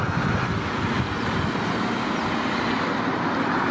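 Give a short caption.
Road traffic noise.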